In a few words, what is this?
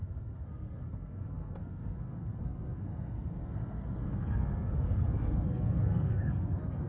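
jet aircraft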